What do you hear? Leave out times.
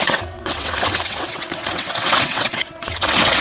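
Crinkled aluminium foil being pulled open and unfolded by hand, a continuous crackling rustle with a few brief pauses. It is the foil packet of a fish cooked on coals, being opened after cooking.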